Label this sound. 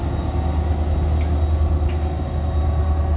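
freight train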